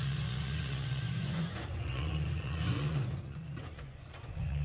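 Off-road rock-race vehicle's engine revving as it climbs, its pitch holding steady, then dipping and rising again. It eases off about four seconds in and picks back up near the end.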